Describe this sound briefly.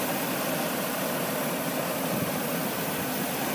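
2022 Chevrolet Silverado 2500HD's 6.6-litre V8 gas engine idling steadily, heard close up in the open engine bay.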